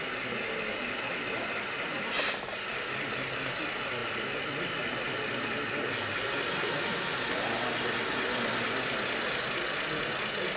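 Radio-controlled scale model car's motor and drivetrain running steadily, close up. There is one sharp knock about two seconds in.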